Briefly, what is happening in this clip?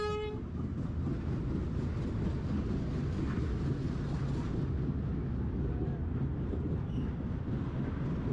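Fairground dragon train ride running along its track, a continuous loud low rumble and rattle of the cars.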